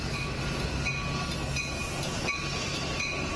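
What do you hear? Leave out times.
A Metra commuter train of double-deck gallery cars rolling past at close range. The wheels click at a regular rhythm over the rail joints.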